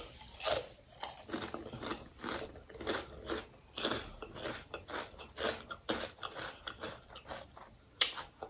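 A mouthful of salt and vinegar potato chips being crunched and chewed, in irregular crackling crunches, the loudest right at the start.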